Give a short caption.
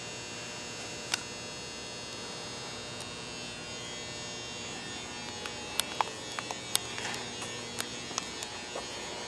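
A steady low hum with faint, scattered light clicks and knocks.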